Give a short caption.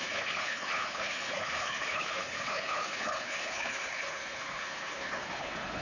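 LNER train running on the line.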